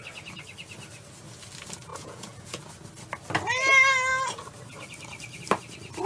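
Domestic cat giving two long, drawn-out meows, each held at a steady pitch for about a second, the second starting near the end.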